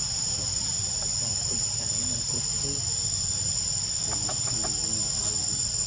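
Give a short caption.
A steady, high-pitched chorus of calling insects, with a low rumble underneath.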